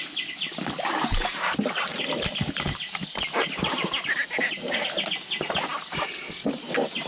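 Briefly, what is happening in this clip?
Birds calling from the riverbank forest in repeated quick runs of high chirps, "jid jid jid", with scattered sharp clicks and knocks from handling gear in a wooden boat.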